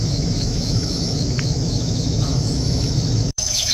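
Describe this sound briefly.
Rural outdoor ambience: insects chirring steadily at a high pitch over a low rumble, with a few short chirps.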